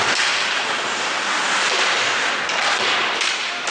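Ice hockey game sounds in the rink: a steady rush of noise cut by sharp clacks of sticks and puck. There is a heavy knock right at the start, then scattered clacks, a few of them close together later on.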